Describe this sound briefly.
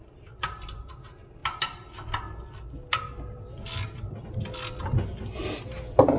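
Hand tools and a steel straightedge clinking and knocking on an Eaton self-adjusting truck clutch pressure plate as its adjustment is reset: a series of separate metal knocks, some with a short ring.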